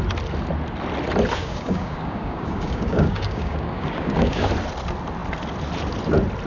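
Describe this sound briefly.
A single scull being rowed.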